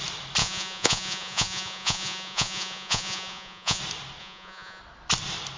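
Krytac electric airsoft rifle firing in semi-auto, about ten sharp single shots at roughly two a second, with a pause before the last one near the end.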